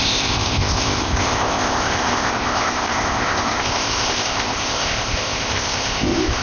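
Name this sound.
frying food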